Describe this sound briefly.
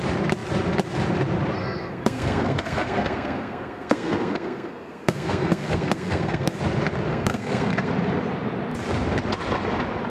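Daytime aerial fireworks.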